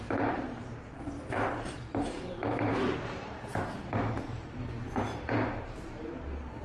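Chef's knife cutting through a peeled potato onto a plastic cutting board: about ten sharp, uneven knocks of the blade on the board, one or two a second.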